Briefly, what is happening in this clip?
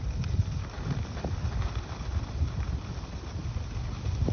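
Wind rumbling on the microphone of a camera carried downhill on skis, with the skis sliding and scraping on packed snow.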